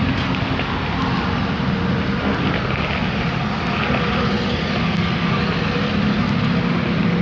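Steady low engine hum under a haze of outdoor background noise, with a few faint clicks.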